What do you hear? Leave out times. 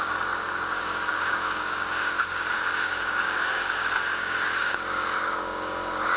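A Cut 50 ST plasma cutter cuts a circle through 3 mm steel with a loud, steady hiss of arc and air jet.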